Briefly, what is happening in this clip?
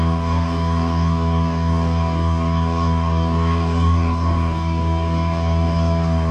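Yamaha 5 outboard motor running at full throttle with a steady drone.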